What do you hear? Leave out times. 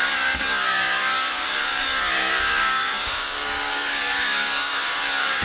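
Hand-held rotary polisher running with a buffing pad against aluminium trailer sheeting, its motor pitch wavering as it is worked over the metal.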